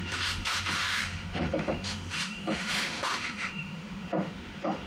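Plywood drawer unit and top panel being handled and fitted: a series of light wooden knocks and clicks, with a brief scrape about a second in.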